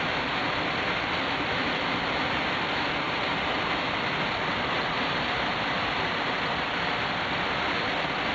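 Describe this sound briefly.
Steady engine and road noise heard from inside a truck cab cruising along a highway, an even roar with no sudden changes.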